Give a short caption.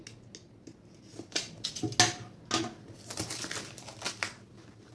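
Plastic shrink-wrap film on a smartphone box being slit with a box cutter and torn off, crinkling.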